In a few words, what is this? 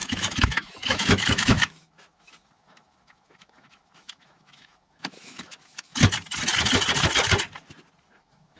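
pull starter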